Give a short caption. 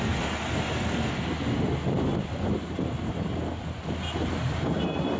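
Wind buffeting the microphone over the engine and road noise of a motorcycle riding in traffic.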